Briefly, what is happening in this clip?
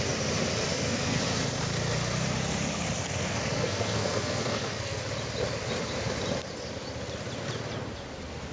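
Dual-sport motorcycle engine running as the bike rides through a shallow rocky river, with water splashing under the wheels and the river rushing.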